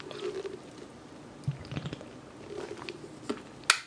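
A person drinking water: soft sips and swallows with a few small clicks, and a sharper click near the end.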